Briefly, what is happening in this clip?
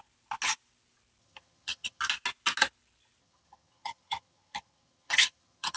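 Irregular small metallic clicks and ticks from a hex screwdriver working out the small screws that hold a gearbox to a model tank's metal lower chassis.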